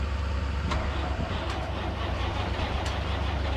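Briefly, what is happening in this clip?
Jump-starting a truck with dead batteries from a running pickup.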